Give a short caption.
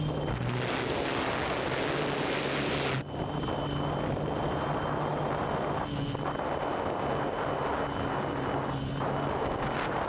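Quadcopter drone's electric motors and propellers buzzing steadily in flight, the pitch stepping up and down as the drone manoeuvres.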